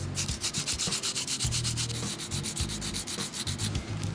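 Hand sanding a plastic car door panel trim piece with a sanding block: quick, steady back-and-forth scratching strokes, several a second, that stop about four seconds in.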